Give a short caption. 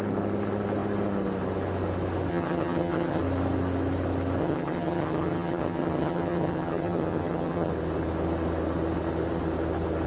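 Osprey 2 amphibious seaplane's piston engine and propeller running steadily in flight, heard inside the cockpit over rushing air.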